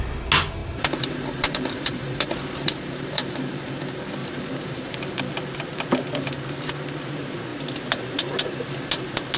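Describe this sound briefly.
Small screwdriver working the screws out of a MacBook Pro's aluminium bottom case.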